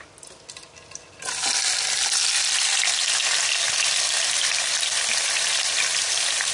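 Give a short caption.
Marinated mutton chops dropped into hot oil in a nonstick wok, sizzling loudly with a spattering crackle.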